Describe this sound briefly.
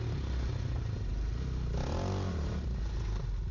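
Off-road sidecar outfit's motorcycle engine running hard, revving up and down repeatedly as it climbs and brakes over a rough dirt trail, with rattling from the machine.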